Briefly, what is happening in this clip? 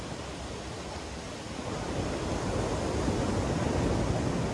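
Ocean surf washing onto a sandy beach, a steady rush of breaking waves.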